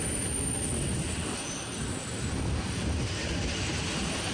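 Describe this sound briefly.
Freight train wagons rolling past at close range.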